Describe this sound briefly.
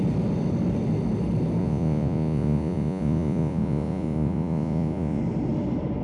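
Singapore MRT train running in a tunnel, heard from inside the car: a loud, steady rumble of wheels on rail.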